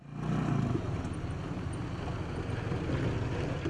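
A motorcycle engine running steadily, fading in over the first half second.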